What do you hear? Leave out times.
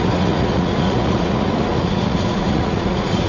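WWII half-track engine running steadily on the road, heard from aboard.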